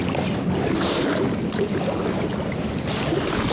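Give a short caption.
A magnet fishing rope being drawn back in through shallow river water after a throw: light water sloshing and rope rustling against a glove, with a few faint clicks.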